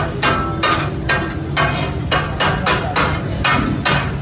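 Metal spatulas striking and scraping a large flat tawa griddle as fish is chopped and tossed for katakat. It makes an irregular clatter of sharp, ringing metal strikes, about two to three a second.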